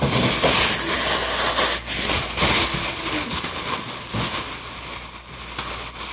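Rustling and crinkling of packaging being rummaged through, with scattered sharp crackles. It is louder at first and eases off about halfway through.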